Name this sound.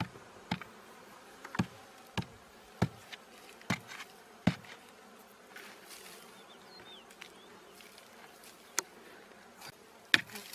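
digging stick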